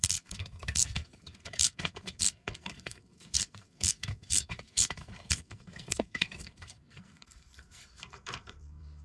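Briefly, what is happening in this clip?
Electric wire-stripping machine's gear motor running with a steady hum.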